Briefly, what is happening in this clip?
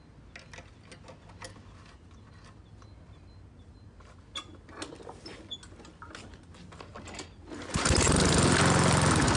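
Briggs & Stratton lawn mower engine being cold started after sitting about 20 months.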